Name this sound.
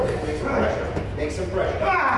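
man shouting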